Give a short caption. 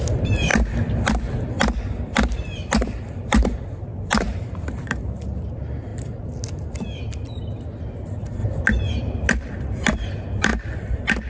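Wooden baton striking the spine of an OERLA OLK-033RD fixed-blade knife, driving the blade through a piece of wood.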